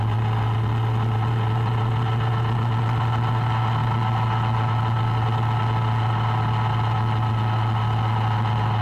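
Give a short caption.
Suzuki Bandit 1200's inline-four engine running steadily under the rider.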